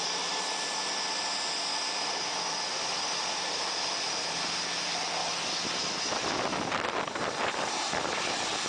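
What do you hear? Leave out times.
Running turbofan engines of a regional jet with rear-mounted engines: a steady jet whine and rush with several high steady tones.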